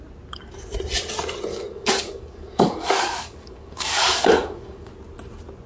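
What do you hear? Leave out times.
Handling noise from a thin plastic curved monitor being turned over by hand against a foam packing tray: scraping and rustling with a few sharp knocks.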